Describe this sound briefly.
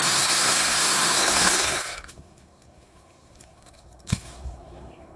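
DeWalt 20V MAX XR cordless battery chainsaw cutting through the woody stems of a small shrub at its base. It runs in about six bursts: the electric motor whines up to speed, holds a steady pitch through the cut, and winds down when the trigger is released.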